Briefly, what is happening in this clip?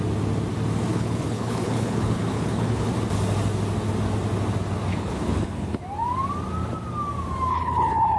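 Car engine running steadily as the car drives along, heard from the bonnet.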